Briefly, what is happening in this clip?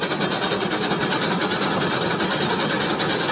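Battery-powered toy train running on plastic track: a steady whirring and clattering from its small motor and wheels.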